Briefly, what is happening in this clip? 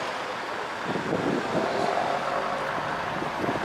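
Street traffic noise, a steady hum of passing cars, with wind on the microphone.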